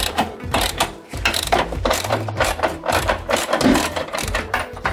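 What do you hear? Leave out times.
Hand ratchet clicking in quick runs as it backs out screws.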